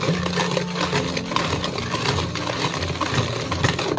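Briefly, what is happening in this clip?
Wire whisk beating thick chocolate brownie batter in a stainless steel bowl: a fast, steady clinking and scraping of the wires against the metal.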